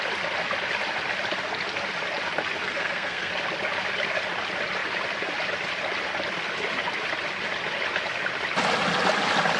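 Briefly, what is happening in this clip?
Water of a small rocky stream.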